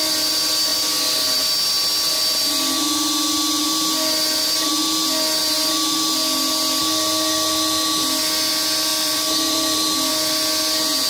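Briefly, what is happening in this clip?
DeWalt DWP-611 router on an X-Carve CNC, set to speed 2, spinning a 1/8-inch two-flute carbide end mill and cutting dry roughing passes in 6061 aluminum.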